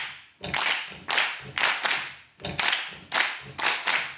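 Many hands clapping together in a counted rhythm, the claps falling in a repeating phrase about every two seconds, each clap ringing out in the hall's reverberation.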